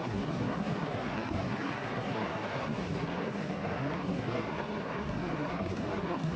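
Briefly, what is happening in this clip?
Vedikettu fireworks display going off in a dense, unbroken barrage: rapid bangs and crackling merge into one loud, steady din with no gaps.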